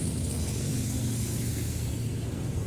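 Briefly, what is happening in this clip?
A procession of motorcycles riding past, their engines running loud and steady.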